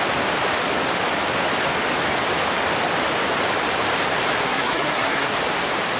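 Waterfall: water pouring over rock ledges into a river pool, a steady rushing with no change.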